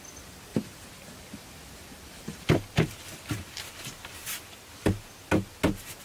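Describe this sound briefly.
Round wooden poles knocking against each other as they are laid into a pole floor.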